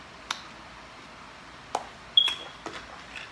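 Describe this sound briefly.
A metal fork clicking and tapping against a salad bowl, about five short light clicks.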